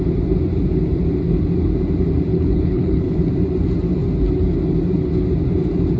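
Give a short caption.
Steady low rumble inside a jet airliner's cabin as it taxis, with a faint steady high whine over it.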